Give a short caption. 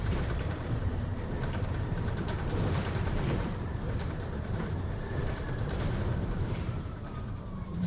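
MAN Lion's City Hybrid bus heard from inside, on the move: the electric drive's whine rises slowly in pitch as the bus gathers speed.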